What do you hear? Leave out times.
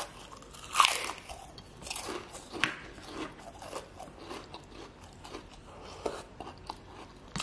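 Close-up mouth sounds of eating Indomie goreng instant fried noodles with tekwan fish balls: chewing and slurping in irregular bursts, with a few longer slurps and some sharp, loud smacks.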